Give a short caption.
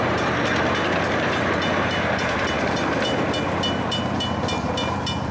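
Ride-on 7.5-inch gauge miniature train running past on its track.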